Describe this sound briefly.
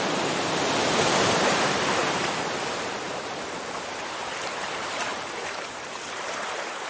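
Ocean surf breaking over rocks, swelling and ebbing in waves.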